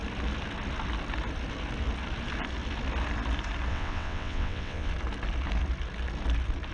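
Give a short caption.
Wind buffeting the microphone with a steady low rumble, over the hiss and crunch of Scott Spark Comp mountain-bike tyres rolling on a loose gravel road, with small scattered rattles.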